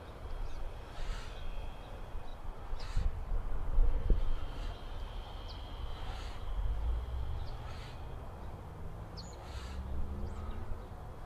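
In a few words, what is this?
wind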